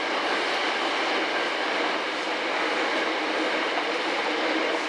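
A steady, even rushing noise with no distinct strikes, of the kind a passing train or heavy traffic makes.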